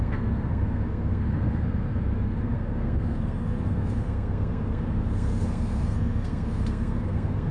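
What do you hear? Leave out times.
Diesel engines of heavy dump trucks running, heard from a distance as a steady low rumble.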